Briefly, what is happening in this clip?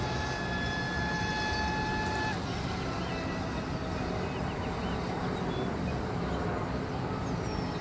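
Steady low rumble of distant vehicle noise.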